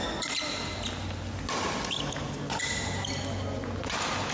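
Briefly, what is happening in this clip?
Badminton rackets hitting a shuttlecock in a fast doubles rally.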